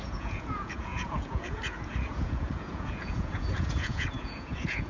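Mallard ducks quacking: a string of short quacks at irregular intervals from several birds close by.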